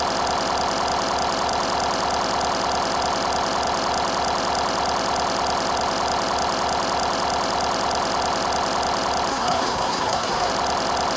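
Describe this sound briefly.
A steady, unchanging machine-like hum with a fast, even pulse.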